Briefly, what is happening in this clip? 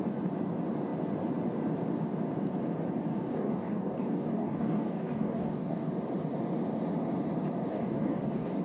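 Steady cabin roar of an Airbus A320-232 at cruise, with engine and airflow noise, heard inside the cabin from a window seat behind the wing.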